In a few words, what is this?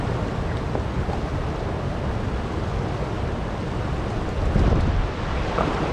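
wind and water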